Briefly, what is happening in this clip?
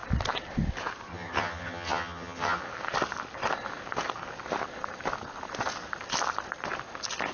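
Footsteps of a person walking at a steady pace on a dirt track covered with dead leaves, each step a short crunch.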